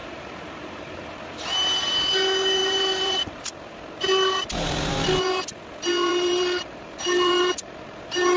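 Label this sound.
router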